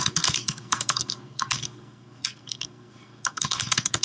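Typing on a computer keyboard: quick runs of keystroke clicks, with a pause of about a second and a half midway before the typing resumes.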